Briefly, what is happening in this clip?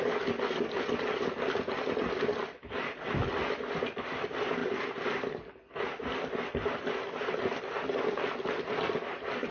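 Small washing machine running its wash cycle, a steady motor hum with water and clothes churning.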